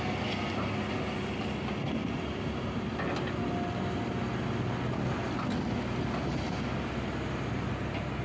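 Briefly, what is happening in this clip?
Diesel engines of a Caterpillar backhoe loader and a 325B tracked excavator running steadily under work, with occasional knocks.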